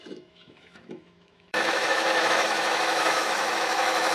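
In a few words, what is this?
power saw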